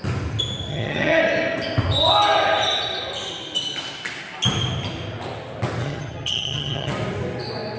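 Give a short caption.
Players and spectators calling out and chattering in a reverberant gym, with several sharp thuds of a volleyball being hit and bounced on the court.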